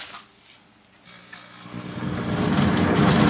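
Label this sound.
blender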